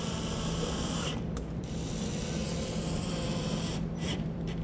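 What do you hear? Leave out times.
Cordless drill driving in the taillight mounting screws.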